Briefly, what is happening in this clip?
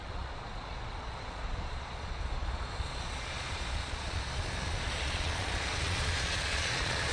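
JR East E657 series electric multiple unit passing close by, its wheels running over the rails. The noise builds as it approaches, stays loud with a steady hum while the cars go by.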